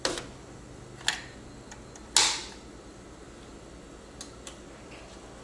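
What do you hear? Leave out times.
A handful of separate sharp clicks and knocks from hands working on the parts inside an open desktop PC case.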